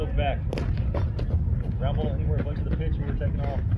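One sharp crack of a metal baseball bat striking a pitched ball, about a second in, followed by a few fainter knocks, over a steady low rumble.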